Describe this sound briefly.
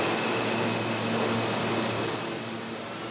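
New York City Subway R160 train pulling into an underground station: loud, steady rumble of wheels and motors as the cars pass.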